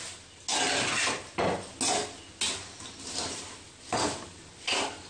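A steel spoon scraping and clinking against a stainless steel kadai while puffed-rice uggani is stirred, in about nine short, sharp strokes at an uneven pace of one or two a second.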